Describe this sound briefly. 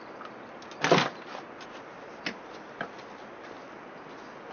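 Shovel digging into stony soil and loading it into a wheelbarrow.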